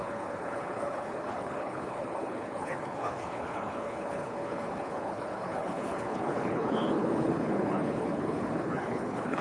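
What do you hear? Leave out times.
Jet engines of a Boeing 787 landing and rolling out on the runway.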